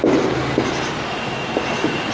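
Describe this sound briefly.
Marker pen writing on a whiteboard: a string of short, faint squeaks and taps as the letters are stroked out.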